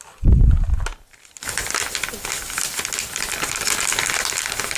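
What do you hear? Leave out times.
Thin clear plastic bag crinkling and crackling in the hands as it is handled and opened, many small quick crackles.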